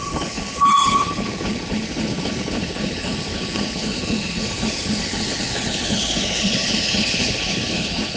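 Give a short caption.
Steam locomotive whistle.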